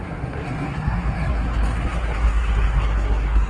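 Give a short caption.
A motor vehicle passing on the street.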